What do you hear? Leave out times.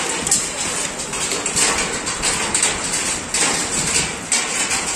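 Hailstorm: hailstones pelting down in a rapid patter of separate hits.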